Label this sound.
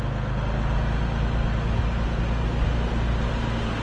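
vehicle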